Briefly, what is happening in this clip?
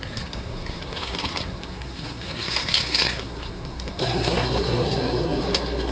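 Thin plastic packaging crinkling, rustling and tearing as a packaged yakisoba kit is unwrapped, in irregular bursts of crackle.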